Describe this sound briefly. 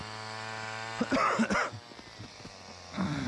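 A small engine running steadily.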